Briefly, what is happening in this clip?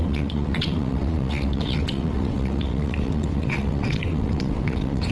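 A cat eating wet cat food from a tray: quick, irregular wet clicks of chewing and lapping, over a steady low hum.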